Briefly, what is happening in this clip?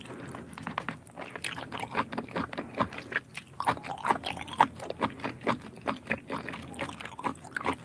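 Mouth sounds of a person chewing and biting octopus tentacles: a dense, uneven run of short sticky clicks and smacks that starts abruptly.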